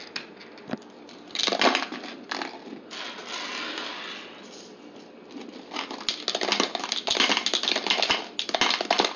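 Skittles candies dropping and rattling into a plastic water bottle, in clusters of quick clicks. In the middle comes a softer brushing as hands gather the candies on the countertop.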